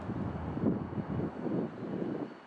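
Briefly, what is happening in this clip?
Diesel-electric freight locomotive engines running as a two-unit lash-up pulls a cut of covered hoppers slowly through the yard.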